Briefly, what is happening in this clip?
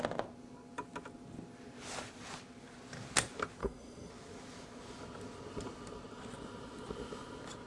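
A few sharp snips and clicks from cable splicer scissors cutting excess cable jacket and wire off an ethernet cable end.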